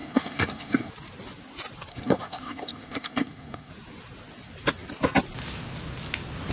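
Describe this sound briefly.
Hand-stitching a leather knife sheath: scattered sharp clicks and taps as the needles are pushed through the leather and the thread is drawn tight.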